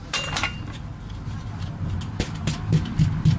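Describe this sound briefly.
Hands pressing and handling potting soil in a plastic plant pot: soft rustling of soil with a run of small clicks and taps.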